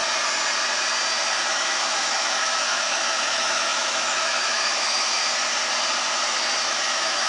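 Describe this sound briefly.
Handheld electric heat gun running steadily, a constant blowing rush with a faint motor whine.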